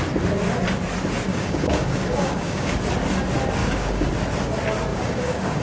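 Whiteboard duster wiped over a whiteboard in repeated strokes, a faint rubbing. A single short knock comes about one and a half seconds in.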